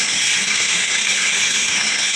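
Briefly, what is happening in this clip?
Homemade wooden-framed bandsaw running and cutting through a timber board along a curve: a steady mix of motor and blade noise with a sawing hiss.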